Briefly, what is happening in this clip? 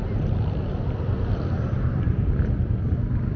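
Roadside traffic: motorcycles and other vehicles running and passing.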